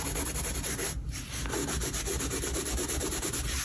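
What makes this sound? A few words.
pencil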